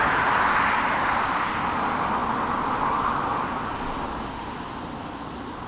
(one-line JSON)
{"title": "Pedestrian bridge over national road, Rovaniemi, Finland - Vehicles on national road 4", "date": "2020-06-18 22:48:00", "description": "Vehicles going in and out of the tunnel under the shopping centre in central Rovaniemi. Zoom H5 with default X/Y module.", "latitude": "66.50", "longitude": "25.72", "altitude": "84", "timezone": "Europe/Helsinki"}